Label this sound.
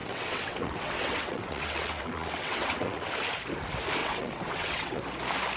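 wading footsteps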